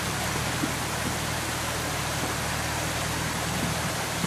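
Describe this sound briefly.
Mountain stream water rushing over rocks and broken concrete slabs.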